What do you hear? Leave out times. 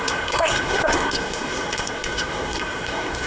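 Metal clinks and clicks of an 8 mm box-end wrench on the small nuts that clamp the blade in a thickness planer's cutter head, as the nuts are tightened.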